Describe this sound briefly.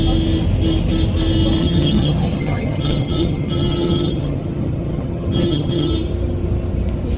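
Wright Gemini 2 double-decker bus running, heard from inside the lower deck.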